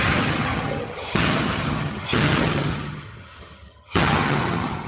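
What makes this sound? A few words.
boxing punches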